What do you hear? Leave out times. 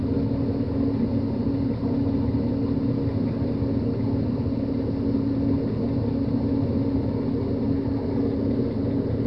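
Butane torch flame hissing steadily over a constant low mechanical hum.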